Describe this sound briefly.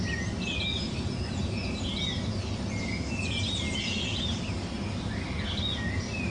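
Dawn chorus: many birds chirping and trilling at once, a dense, continuous mix of high calls over a steady low background rumble.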